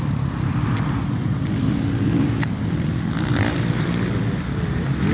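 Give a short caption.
Engine of an off-road ATV running steadily under way on a dirt trail.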